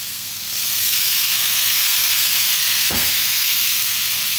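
White wine hitting a hot wok of sautéing chicken and prawns, hissing and sizzling hard as it boils off in steam; the hiss jumps up under a second in and stays loud. A single sharp knock about three seconds in.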